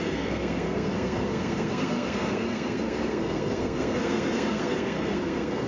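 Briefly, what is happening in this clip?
Container-laden flat wagons of an intermodal freight train rolling past close by at a steady speed: loud, even wheel-on-rail noise with a few faint clicks.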